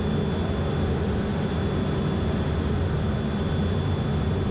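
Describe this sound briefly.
Jet engines running on a carrier flight deck, heard from the EA-18G Growler's cockpit: a loud, steady rush with a thin high whine.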